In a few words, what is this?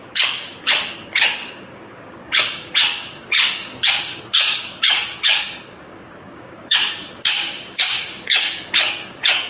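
parakeet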